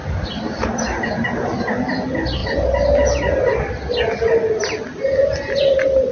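A pigeon cooing in a low, wavering run through the second half, with small birds chirping high over it throughout.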